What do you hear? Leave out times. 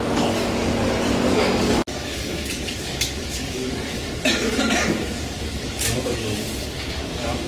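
Indistinct voices with no clear words over laboratory background noise.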